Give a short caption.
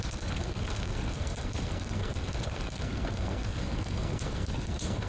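Crackling wood fire with irregular sharp pops over the steady hiss of light rain.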